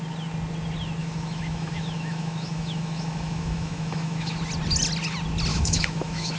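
Superb starling calling: a few faint high chirps, then a quick run of chattering chirps and whistles about four and a half seconds in, over a steady low hum.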